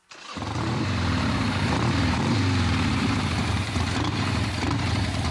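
Silence for about half a second, then a motor vehicle engine running close by, a loud steady low rumble, with a couple of short knocks a little after the middle.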